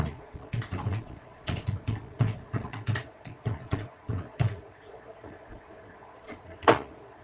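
Typing on a computer keyboard: an irregular run of keystrokes for about five seconds, then after a pause a single sharper click.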